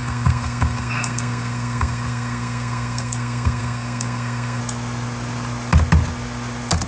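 Light, scattered computer mouse clicks, with two louder clicks about five and a half seconds in and another about a second later, over a low steady hum.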